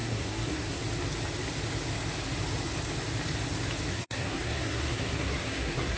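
Hot oil sizzling steadily around pieces of dough deep-frying in a pan, with a momentary dropout about three and a half seconds in.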